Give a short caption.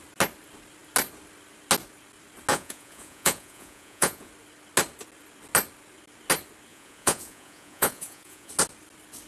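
Hammer blows on red-hot steel on a blacksmith's anvil, forging an adze (basula) blank. A quick run of lighter taps comes first.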